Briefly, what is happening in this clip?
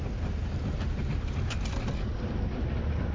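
Motorboat engine running steadily at slow manoeuvring speed, a low hum, with wind buffeting the microphone.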